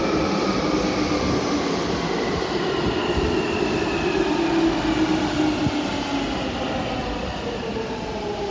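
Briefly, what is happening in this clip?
London Underground Jubilee line 1996 Stock train braking into the platform.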